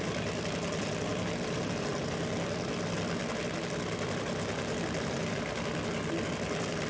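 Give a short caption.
Two nitromethane-burning Top Fuel Funny Car engines, supercharged Hemi V8s, idling loudly and unevenly side by side at the starting line.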